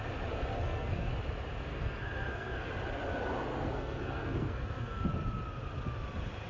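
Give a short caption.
Small motor scooter riding along a road, recorded on board: steady engine drone mixed with wind and road noise.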